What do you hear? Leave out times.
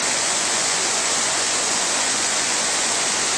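Steady hiss of rushing water, unbroken and even.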